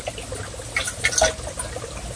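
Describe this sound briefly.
MSR hand-pump water filter being pumped, filtered water pouring and trickling into a metal canteen, with irregular clicks and splashes.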